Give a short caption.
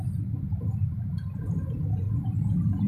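Steady low rumble of a Hino 500 truck's diesel engine and road noise, heard inside the cab while driving.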